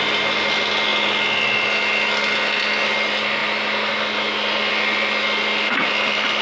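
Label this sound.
machine motor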